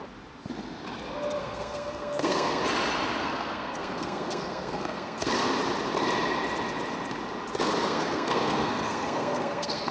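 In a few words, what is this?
tennis ball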